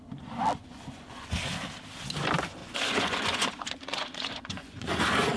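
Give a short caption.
Bedding and camping gear being handled and packed away by hand: irregular rustling of fabric, zip-like scrapes and knocks.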